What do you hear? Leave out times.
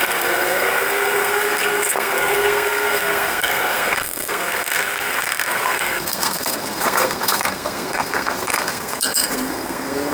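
Scattered knocks and clicks from hand work.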